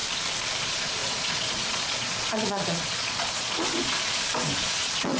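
Food frying in a pan on a gas stove, a steady sizzle, with a spoon stirring in the pan.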